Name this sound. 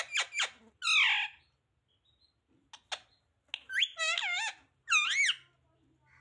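parrot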